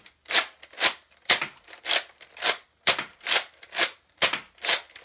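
Plastic Nerf blaster mechanism worked by hand: a short, sharp plastic clack repeated steadily about twice a second.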